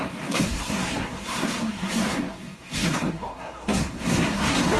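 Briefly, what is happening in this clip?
Dobermanns wrestling in a padded fabric dog bed: irregular scuffling, rustling and knocks of bodies and paws.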